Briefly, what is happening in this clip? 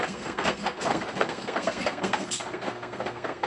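Footsteps and handling noise from a handheld camera.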